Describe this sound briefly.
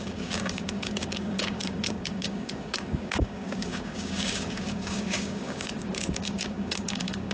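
Paper pages of a small hand-held flip book riffling off the thumb in quick runs of soft ticks and flutters, with rustling as the book is handled between runs and a few louder snaps.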